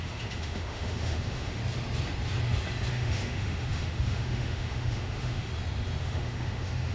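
Double-stack intermodal train's loaded well cars rattling by close at hand: a steady low rumble of wheels on rail, with faint short squeaks of the wheels every second and a half or so.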